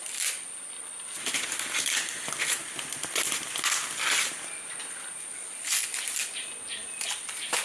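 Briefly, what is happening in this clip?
Maize husks crackling and crinkling.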